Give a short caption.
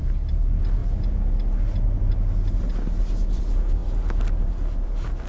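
Cabin noise inside a 2022 Nissan Frontier Pro-4X pickup driving at city speeds: a steady low rumble of its 3.8-litre V6 and road noise. The engine note swells a couple of times as it pulls away.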